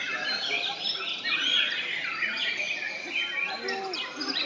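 White-rumped shama (murai batu) singing a fast, unbroken stream of varied whistled phrases and chattering notes, with other caged songbirds singing over it.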